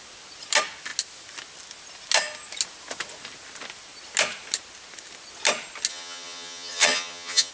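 Hand staple gun firing staples to fasten plastic insulation film to the cabin's logs: five sharp snaps, each followed by a lighter click.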